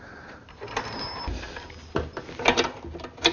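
Metal clinks and knocks of a steel lower control arm being handled and fitted into its mount on a bare front subframe. Several sharp knocks, the loudest in the second half, over a low rustle of handling.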